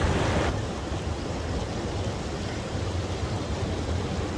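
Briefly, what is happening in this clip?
Mountain creek running steadily as a continuous rush of water.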